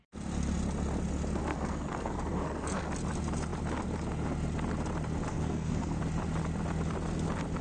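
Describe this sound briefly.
Auto rickshaw engine running steadily at road speed, heard from inside the open passenger cabin with wind and road noise.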